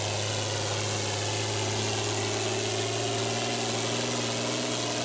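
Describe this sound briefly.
Farm tractor engine running hard under load while pulling a weighted sled.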